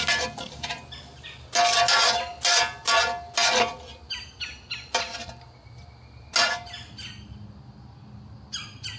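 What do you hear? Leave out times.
Metal tongs and a spatula scraping and clinking against a steel cooking disc.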